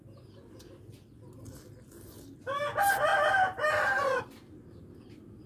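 A rooster crowing once, about two seconds in: a loud, pitched crow of just under a second in three joined parts, the last note falling away. A low, steady background noise sits underneath.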